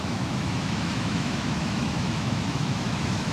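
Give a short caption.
Ocean waves breaking on the shore: a steady wash of surf.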